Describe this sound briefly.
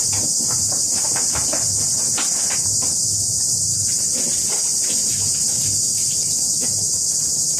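Steady high-pitched chorus of insects, with the quick wet clicks of cats lapping and chewing soup from a ceramic bowl close by.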